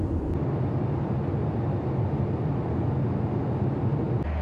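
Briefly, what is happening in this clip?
Steady rumble of a Boeing 737-800 airliner cabin in flight, from engine and airflow noise.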